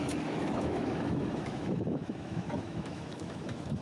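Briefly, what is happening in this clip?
Wind buffeting the microphone: an uneven, gusting low rumble with a few faint clicks.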